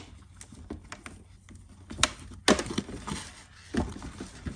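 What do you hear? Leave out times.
Unboxing handling noise from a pair of patent-leather Air Jordan 11 sneakers and their packaging.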